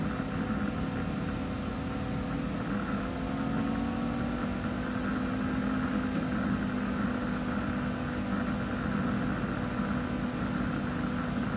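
A car engine running steadily, its pitch drifting slightly upward for a few seconds, under a steady hum.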